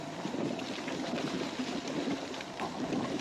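Uneven rumbling and crackling as a scooter rolls over rough, pine-needle-covered ground, with wind buffeting the microphone and scattered sharp clicks.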